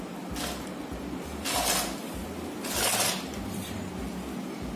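About four short bursts of whirring from a small Bluetooth-controlled robot car's servo and gear motors as it drives and works its servo-held scissor arm.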